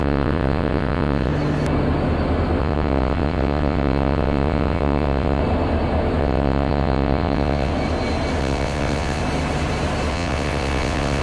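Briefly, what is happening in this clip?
WDP4 diesel-electric locomotive's EMD 16-cylinder two-stroke diesel engine running with a steady low hum as the locomotive draws slowly up to the train to couple on.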